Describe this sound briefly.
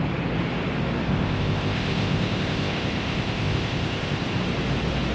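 Metro-North M8 electric train standing at the platform, its ventilation and electrical equipment giving a steady rushing hiss over a low hum.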